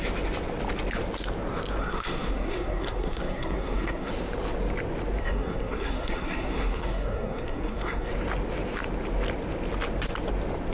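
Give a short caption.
Close-miked biting and chewing of a toasted sandwich, with crisp crunches and many small, sharp mouth clicks scattered throughout, over a steady low hum.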